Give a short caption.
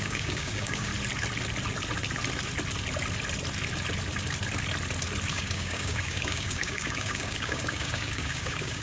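Water trickling and pouring steadily into a backyard garden pond.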